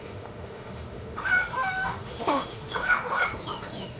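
Chickens clucking, in short calls that start about one and a half seconds in, with a quick run of high, falling chirps near the end.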